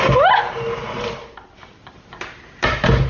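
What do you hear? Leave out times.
Electric hand mixer running, its beaters working through cookie dough.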